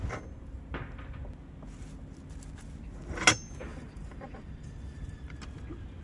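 A few faint knocks and one sharp click about three seconds in, as a small stone is set under the bicycle-towed camper's support to keep it from sinking into the soft soil.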